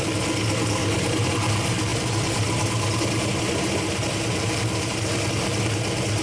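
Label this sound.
car engine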